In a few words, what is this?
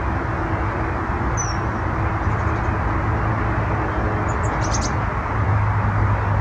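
bird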